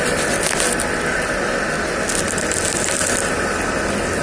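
Handling of a fishing rod and spinning reel, a few light clicks and ticks over a steady outdoor background hiss, right after the line has snapped on a snag.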